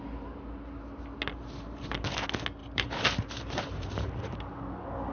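Towel fabric rustling and scrunching in a quick run of crackly bursts as a rolled-up towel with wet clothes inside is handled and squeezed, with a steady low hum underneath.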